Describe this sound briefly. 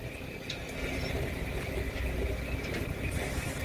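Snow crab boat's engine and net-hauling machinery running steadily: a low rumble with a constant high whine over it, and scattered light clicks and knocks.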